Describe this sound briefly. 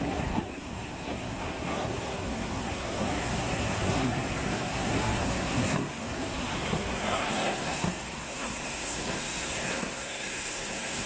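BR Standard Class 4MT 2-6-0 steam locomotive running light, tender first, rumbling and clattering over the rails and growing louder as it approaches.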